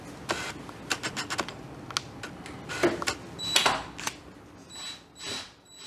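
Irregular small clicks, taps and rustles of hands handling a barn door floor guide and a cordless drill, setting the drill bit against the guide; the loudest taps cluster about halfway through, and a faint thin whine appears in the second half.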